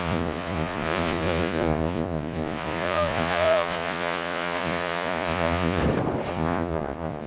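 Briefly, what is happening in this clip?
Wind buffeting the microphone, a steady rushing noise.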